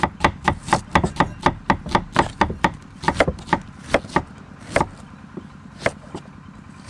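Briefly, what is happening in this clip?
Kitchen knife chopping on a thick round wooden chopping block.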